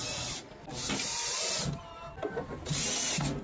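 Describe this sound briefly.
A power drill driving screws to mount a wooden nesting box.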